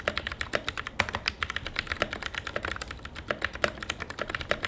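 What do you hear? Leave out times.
Continuous typing on a Keychron K6 mechanical keyboard with lubed Gateron Brown switches, lubed stock stabilizers and foam added inside its plastic case: a steady stream of key clicks and bottom-out taps.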